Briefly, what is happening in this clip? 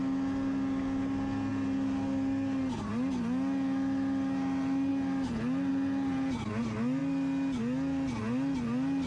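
Ski-Doo snowmobile engine.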